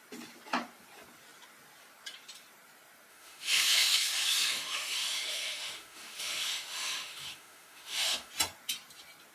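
Aluminium sliding loft ladder being pushed up to stow it: a scraping slide of metal sections lasting about two seconds, a shorter slide, then a few sharp knocks.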